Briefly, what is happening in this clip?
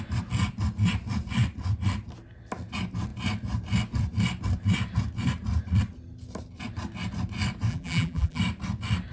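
A coin scratching the coating off a paper scratch-off lottery ticket on a wooden tabletop: quick back-and-forth scraping strokes in runs, with three short pauses between rows.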